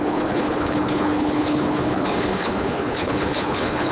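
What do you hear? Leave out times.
Heavy-duty face lathe turning a large steel rotor workpiece under a cutting tool.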